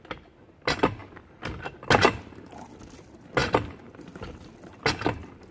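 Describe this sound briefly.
Campground well hand pump being worked.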